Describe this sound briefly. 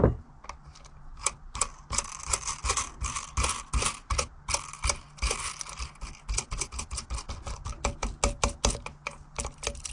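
Rapid, irregular clicking and light tapping of hand tools and small metal parts during bicycle pivot-bearing work.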